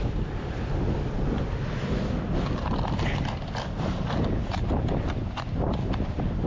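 Wind buffeting the microphone throughout, with a run of small clicks and rattles from about two seconds in as a clear plastic tool case is handled with gloved hands.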